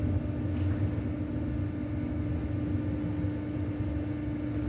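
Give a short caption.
Cabin sound of a MAZ 303.E10 electric bus moving off from a stop and driving on: a steady electric hum.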